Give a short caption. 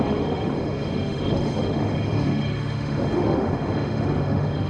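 A loud, steady engine drone: a low hum with several high, steady whining tones over a rough rumble.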